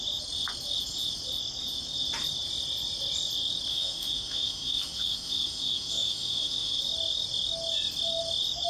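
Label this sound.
insects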